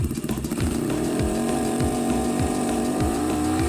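Motorcycle engine revving up about a second in, then held at high revs, steady, edging a little higher near three seconds.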